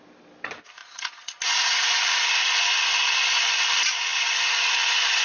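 Electric food processor running steadily for about four seconds with a constant motor hum, grinding chicken thighs that still have big chunks in them into a smooth paste, then cutting off sharply. A few light clicks of handling come just before it starts.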